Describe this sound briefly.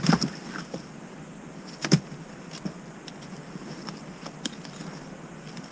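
Dead branches cracking and snapping as they are broken off and pulled through snowy undergrowth: a few sharp cracks.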